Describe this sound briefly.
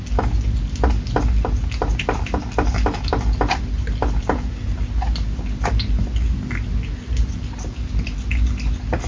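Kitten chewing wet cat food: faint, quick wet clicks and smacks.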